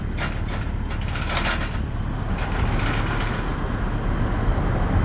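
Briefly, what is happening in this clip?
Heavy truck's diesel engine idling with a steady low rumble.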